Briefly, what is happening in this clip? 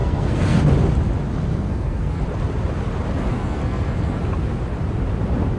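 Ocean surf: waves breaking and washing up onto a sandy beach in a steady rush.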